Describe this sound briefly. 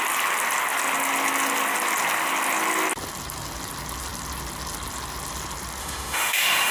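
Sugar syrup bubbling and simmering in a saucepan over a gas burner.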